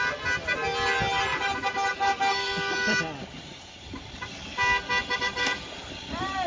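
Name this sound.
car horn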